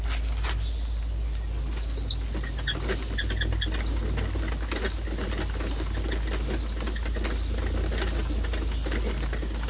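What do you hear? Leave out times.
Wooden-handled wicker pulley wheel cranked fast by hand, driving a clay fan blower by cord: a rapid run of light clicking, creaking and rustling from the wicker, the wooden axle and the cord, over a low steady rumble.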